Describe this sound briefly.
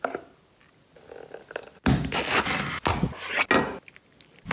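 Close-miked kitchen sounds.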